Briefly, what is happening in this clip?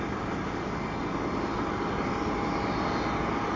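Airbus A320 jet engines running at taxi power as the airliner taxis: a steady rumble with a thin high engine whine, growing slowly louder.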